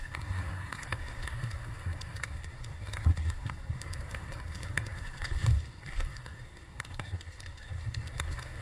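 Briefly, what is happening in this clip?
Giant Faith 2 downhill mountain bike ridden fast down a rough dirt trail: a steady low, muffled rumble of tyres and wind, broken by frequent knocks and rattles as it hits rocks and bumps.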